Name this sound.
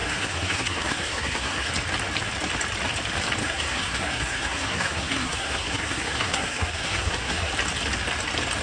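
rain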